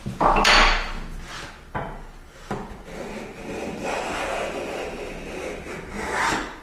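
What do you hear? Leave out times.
Wooden-bodied hand plane being pushed along a board in several long strokes, each a swishing rasp of the iron cutting a shaving.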